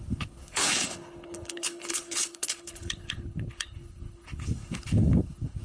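Two shots from a Mosin-Nagant Model 91/30 bolt-action rifle firing 7.62×54mmR, about five seconds apart, each a sharp crack with a ringing tail. Smaller clicks and knocks fall between them.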